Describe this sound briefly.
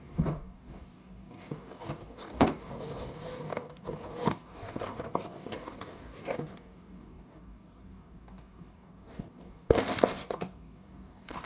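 A cardboard box being opened and foil-wrapped trading-card packs being lifted out and set down. It is an irregular run of scrapes, rustles and knocks.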